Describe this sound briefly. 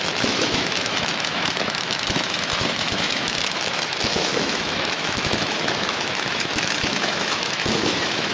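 Chinese New Year firecrackers and fireworks going off all over the city at once, a continuous dense crackle of countless small bangs, with a few thin whistles falling in pitch.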